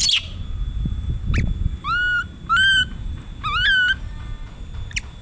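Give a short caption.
Baby macaque whimpering: short, high, plaintive cries that rise and curl down, repeated in clusters.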